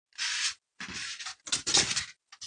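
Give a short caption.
A sheet of watercolour paper being handled and turned around on a table: a series of short, scratchy rustles and scrapes.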